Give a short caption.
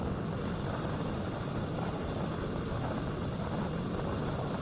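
Steady wind rush on the microphone of a handlebar-mounted camera on a fast-moving bicycle, a dense low rumble without breaks.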